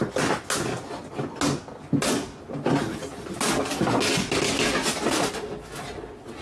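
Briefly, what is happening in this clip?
Plastic and sheet-metal parts of an LCD monitor clicking, scraping and clattering as the plastic bezel frame is pried and pulled off the panel's edges.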